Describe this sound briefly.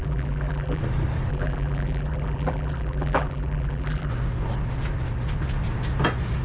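Metal clanks and knocks as the steel support legs under a Wood-Mizer LT35 portable sawmill's carriage are worked up by hand.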